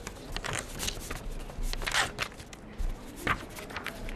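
Paper rustling and crinkling close to tabletop microphones as sheets are handled, a few short crisp rustles.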